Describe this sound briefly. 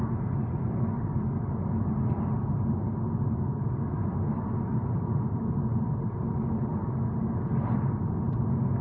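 A car driving along a city street, heard from inside the cabin: steady low road and engine rumble.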